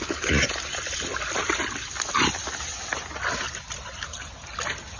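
Two Alaskan malamutes wading and splashing through a shallow muddy puddle, irregular sloshing of water under their paws, with two louder splashes about half a second in and again a couple of seconds later.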